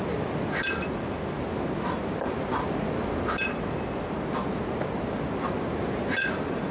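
Two 20 kg kettlebells clinking against each other with a short metallic ring as they are racked at the chest and pushed overhead. Several sharp clinks come a second or more apart, the loudest about half a second in and near the end, over a steady background hiss.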